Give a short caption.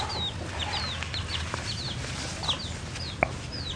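Chicks peeping.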